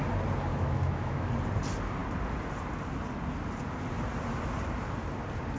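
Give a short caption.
Steady city traffic noise: a low rumble of passing vehicles under an even hiss, with a few faint clicks.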